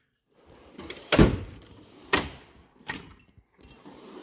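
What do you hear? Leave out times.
Steel drawers of a Mac Tools Tech Series toolbox sliding open and shut over and over, each close landing with a good solid clunk.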